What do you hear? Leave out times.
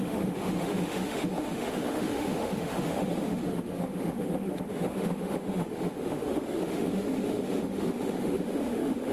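Steady low rumble of a train's wheels rolling on the rails, heard from on board the moving train.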